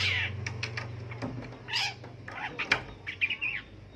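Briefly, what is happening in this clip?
Long-tailed shrike (pentet) singing.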